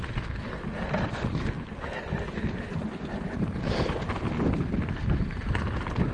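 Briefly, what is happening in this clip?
Mountain bike riding over wet roots and mud: tyre noise with repeated knocks and rattles of the bike over bumps, and wind buffeting the microphone.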